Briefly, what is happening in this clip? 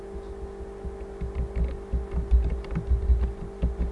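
Computer keyboard typing.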